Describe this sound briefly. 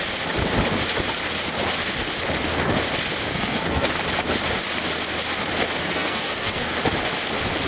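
Wind buffeting the microphone over sea water rushing and splashing along the hull of a moving boat: a steady rushing noise with small surges.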